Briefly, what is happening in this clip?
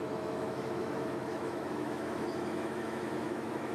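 Inside a New Flyer D40LF diesel city bus travelling at speed: a steady drone of engine and drivetrain over road noise.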